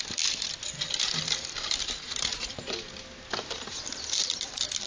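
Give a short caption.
Food-preparation handling sounds: irregular taps, clicks and light rustling, with a few sharper knocks scattered throughout.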